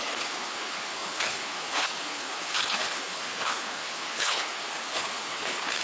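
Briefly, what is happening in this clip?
Steady rushing of a waterfall.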